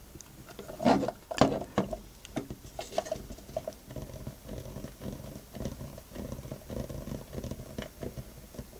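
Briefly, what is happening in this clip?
Small screws being driven by hand with a screwdriver into a 3D-printed plastic plate.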